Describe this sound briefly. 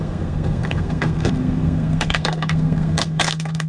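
Thin plastic water bottle being handled and drunk from.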